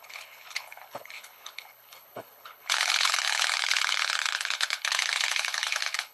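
Clockwork spring motor of a wind-up toy shark running: after a few faint clicks, a loud, fast rattling whirr starts suddenly as it drives the flapping tail, and cuts off abruptly about three seconds later as the spring runs down.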